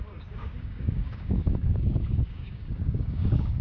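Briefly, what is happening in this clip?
Gusty wind buffeting the microphone over open sea, a heavy, uneven rumble.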